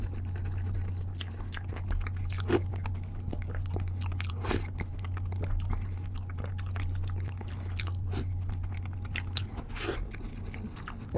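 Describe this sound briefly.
Close-miked eating: chewing and crunching of chocolate cake and a nut-topped chocolate donut, with scattered wet mouth clicks and bites.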